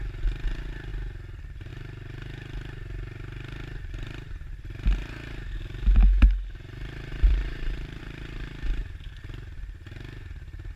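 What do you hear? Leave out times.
Dirt bike engine running at a fairly steady pace while riding a trail, heard from on the bike, with several loud low thumps along the way.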